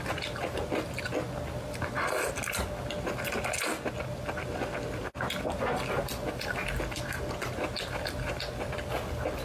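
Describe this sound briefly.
A person eating hot pot noodles.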